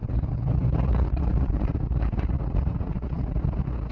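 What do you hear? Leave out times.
Rally car driven on a gravel track, heard from inside the cabin: a loud, steady engine drone mixed with the rumble of tyres on gravel, and a few knocks from bumps. The recording distorts from the loudness.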